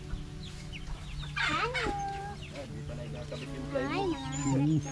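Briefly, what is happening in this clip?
Chickens clucking.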